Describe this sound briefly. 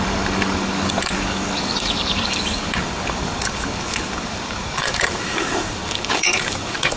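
Scattered sharp clicks and taps of a screwdriver and small metal parts being handled at a motorcycle carburettor.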